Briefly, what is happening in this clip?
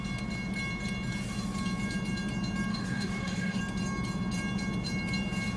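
Approaching DE30AC diesel-electric locomotive.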